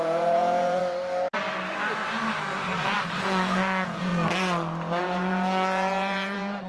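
Rally car engines revving high as the cars pass at speed, the pitch climbing as they accelerate and dropping at gear changes. The sound breaks off abruptly about a second in and picks up again with another car.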